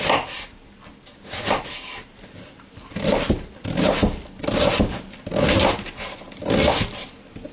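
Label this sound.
knife chopping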